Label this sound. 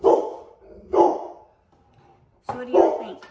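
dog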